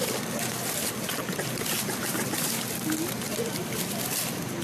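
Dry leaf litter rustling and crackling in short scattered bursts, with a few faint short low calls.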